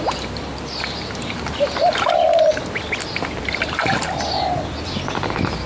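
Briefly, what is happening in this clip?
Indian runner ducklings peeping, with many quick high chirps and small splashes and clicks as they swim and dabble in shallow water.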